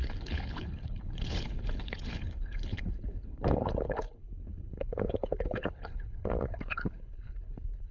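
Churning water and masses of bubbles in a boat's wake, heard underwater: a heavy low rumble with dense crackling and gurgling of bursting bubbles.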